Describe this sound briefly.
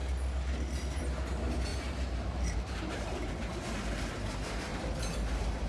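Norfolk Southern GP60 diesel locomotive passing close: a loud, low engine drone with a steady high whine.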